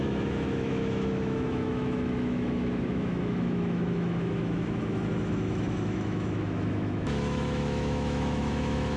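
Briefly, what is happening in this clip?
Heavy machinery engines running steadily: the machine working the grapple boom and a Bandit brush chipper.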